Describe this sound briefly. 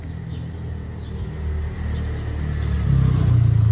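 A vehicle passing along the street.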